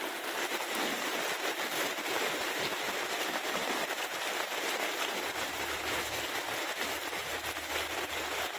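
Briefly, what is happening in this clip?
Heavy rain falling steadily, a dense even hiss of rain on surfaces.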